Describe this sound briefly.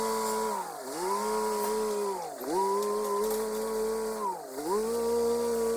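An engine running at high revs.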